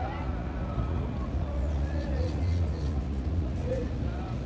Sao Paulo, Praca da Sé